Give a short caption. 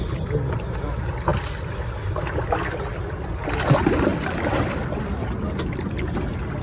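Water lapping and splashing against shoreline rocks as a paddlefish is held in the shallows.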